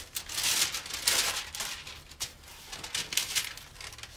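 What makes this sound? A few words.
wax paper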